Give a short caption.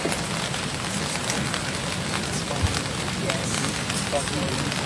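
Indistinct murmur of voices from a gathering over a steady noisy hiss, with a few faint clicks.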